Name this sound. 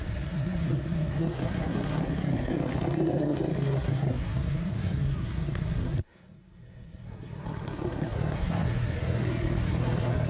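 ATV engine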